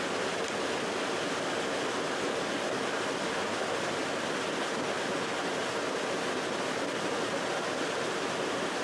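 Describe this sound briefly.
A steady, even rushing noise with no distinct events.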